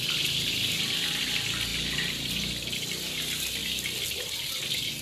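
Hot cooking oil sizzling in a wok, a steady hiss as a ladle swirls the oil around the pan.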